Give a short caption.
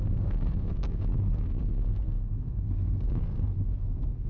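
A car driving, heard from inside the cabin.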